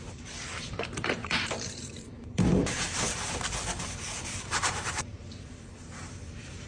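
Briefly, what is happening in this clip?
Gas stove grates and burner caps being handled and scrubbed in a sink, with scattered knocks and clatters.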